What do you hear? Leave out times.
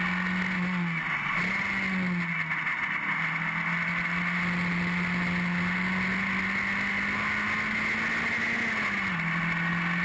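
Rover 1800cc four-cylinder engine of a Formula Sheane single-seater racing car heard from on board, pulling hard from low revs and climbing in pitch, with sudden drops in the note at each gear change a few times before climbing again.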